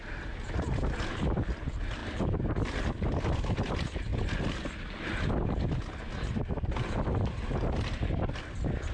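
Wind rushing over the microphone of a Polygon Xquareone DH9 downhill mountain bike descending a dirt trail at speed, with tyres on dirt and the bike rattling and knocking irregularly over bumps.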